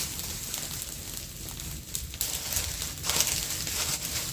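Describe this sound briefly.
Dry leaves and twigs rustling and crunching as they are raked, gathered and dragged into a pile, with many short, irregular crackles throughout.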